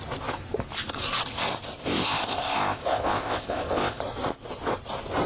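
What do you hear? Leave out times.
Soft freezer frost being scraped: a dense, unbroken run of crisp scraping with many small crackles.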